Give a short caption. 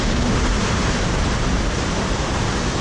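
Wind buffeting the microphone over tidal water moving around the bridge footing: a steady rushing noise with a heavy low rumble that swells and eases a little.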